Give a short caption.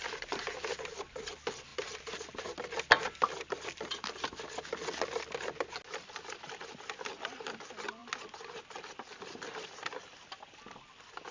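Several knives cutting and peeling raw onions on wooden cutting boards: irregular sharp taps of blades striking the board mixed with crisp slicing through the onion flesh.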